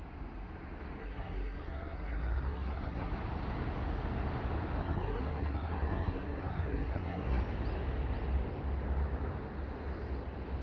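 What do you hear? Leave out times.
Hello Kitty Shinkansen, a 500-series high-speed train, passing at speed on an elevated viaduct.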